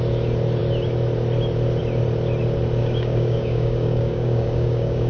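Steady low mechanical hum with no change in level, and a few faint, short, high chirps scattered through roughly the first half.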